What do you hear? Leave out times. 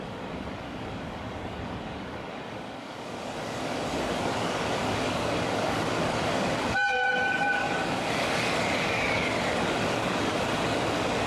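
JR Freight EF210 electric locomotive hauling a container freight train.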